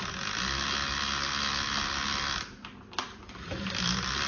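Zuru Robo Alive Giant Tarantula toy's battery-powered geared motor whirring as it crawls. It dips briefly a little past halfway, then runs on more quietly.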